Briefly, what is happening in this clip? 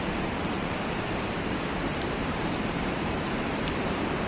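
Steady rain falling: an even, unbroken hiss with occasional faint ticks of single drops.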